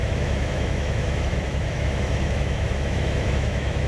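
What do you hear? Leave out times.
Helicopter in flight, heard from inside the cabin: the rotor and turbine engine make a loud, steady low drone.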